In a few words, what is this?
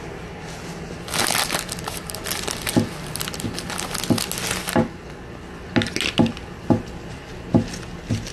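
paper cup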